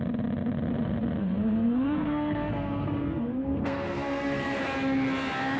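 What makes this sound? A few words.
car engine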